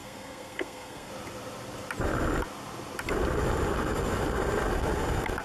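Camera handling noise: rumbling rubbing with sharp knocks, in a short burst about one and a half seconds in, then a longer stretch of about two seconds that ends in two clicks, as the camera is moved and reframed.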